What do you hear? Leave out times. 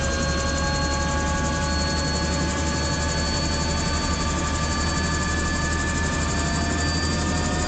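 Helicopter in flight: a steady, loud low drone from the rotor and engine, with several whining tones that slowly rise in pitch.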